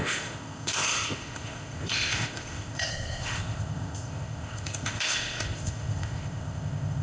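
A socket ratchet and long wrench handle clicking and clinking on the cylinder head bolts of a VW 1.8 TSI engine as they are tightened: a handful of separate sharp clicks, with one ringing metallic ping about two and a half seconds in.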